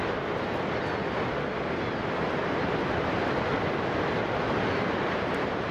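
Steady, unbroken rush of the Horseshoe Falls at Niagara Falls: a huge volume of water pouring over the brink.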